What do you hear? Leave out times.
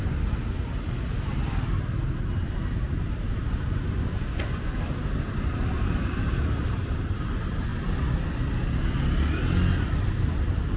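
Street traffic of cars and motorbikes, a steady low rumble of engines and tyres passing.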